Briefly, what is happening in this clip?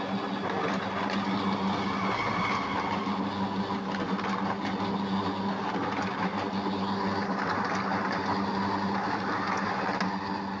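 Pantum M7102DW laser printer running a copy job.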